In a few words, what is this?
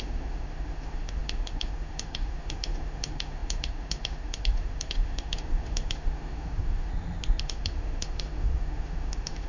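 button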